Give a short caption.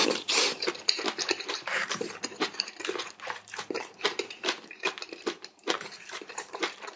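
Close-up eating of jjamppong, spicy Korean seafood noodle soup.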